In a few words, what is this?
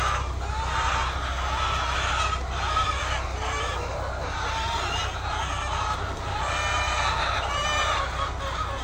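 chicken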